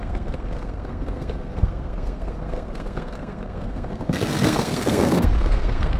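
Wind buffeting a handlebar-mounted GoPro Hero 8's microphone, over the uneven low rumble of a bicycle rolling across cobblestones. A louder hiss comes in about four seconds in and lasts about a second.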